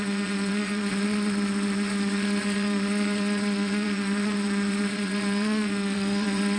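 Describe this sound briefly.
Four Sunnysky brushless motors of a TBS Discovery quadcopter spinning 10x5 carbon-fibre propellers in a hover, a loud, even buzzing whine heard close up from the onboard camera.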